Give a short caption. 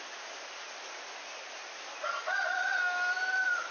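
Steady heavy rain falling on the countryside.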